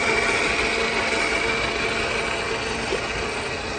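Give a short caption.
A model paddle steamer's motor and paddle wheels running steadily: a whine with a few held tones over a hiss of churned water, slowly growing fainter.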